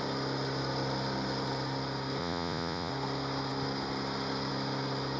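Honda 8 hp four-stroke outboard kicker motor running steadily under way at low cruising speed, an even engine hum over the rush of water and wind.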